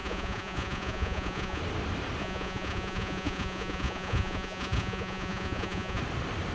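Steady hiss of rain and of tyres on a wet road, over a low traffic rumble.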